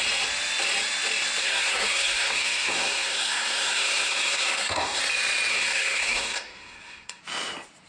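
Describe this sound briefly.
Cordless drill spinning a wire brush against a rusty steel brake caliper carrier clamped in a vise, scrubbing off rust and old dirt.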